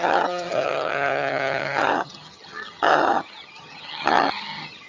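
Animal calls from a broody hen with the kittens she is sitting on: one long wavering cry in the first two seconds, then three short harsh calls about a second apart.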